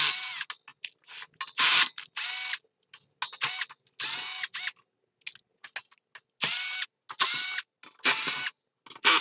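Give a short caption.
Black+Decker cordless drill/driver backing out the screws of a metal UPS case cover, run in about a dozen short bursts. Each burst opens with a rising whine as the motor spins up.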